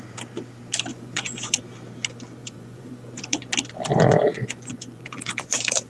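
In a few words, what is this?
keyboard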